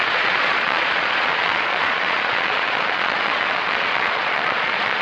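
Studio audience applauding, a steady, dense clapping that starts the moment the panelist's name is spoken.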